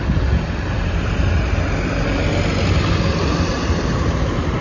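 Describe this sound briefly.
Road traffic at a junction: a steady low engine rumble as a heavy-haul convoy and the vehicles behind it drive away, with tyre and road noise over it.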